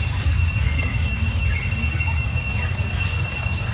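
Outdoor insect chorus: a steady high-pitched drone with two short cricket trills, one about half a second in and one near the end, over a low rumble.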